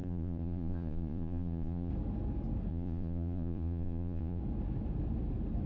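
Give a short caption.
Steady cabin noise of an Airbus A220 climbing after take-off, heard from a window seat beside the engine: its Pratt & Whitney PW1500G geared turbofans running with a deep, even rumble of engine and airflow, and faint steady tones above it.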